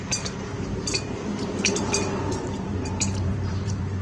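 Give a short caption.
Metal chopsticks and a spoon clinking against a ceramic plate.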